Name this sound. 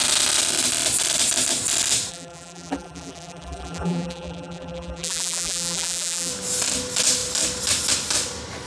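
welder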